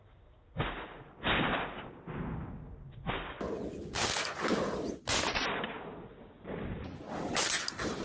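Several shotgun shots at ducks, each a sharp bang with a short tail. A loud one comes about four seconds in and two come close together near the end.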